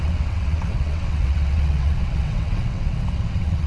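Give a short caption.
Steady low rumble of a boat under way, with water and wind noise.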